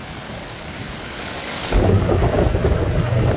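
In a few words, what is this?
lake waves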